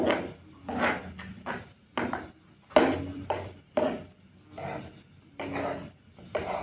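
Noisy eating of very spicy instant fried noodles: a quick run of short mouth sounds, about two every second.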